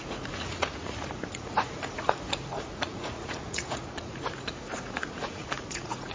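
A person chewing a bitten Vietnamese fresh spring roll (rice paper roll), with small crunches and mouth clicks coming irregularly several times a second.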